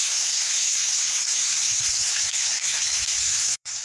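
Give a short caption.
Chicken wings deep-frying in hot oil in a cast iron skillet: a steady sizzle with many small crackling pops.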